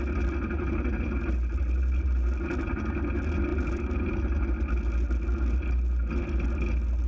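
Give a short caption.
Polaris RZR 800 side-by-side's engine running steadily while driving, with a heavy low rumble and a few slight dips in level.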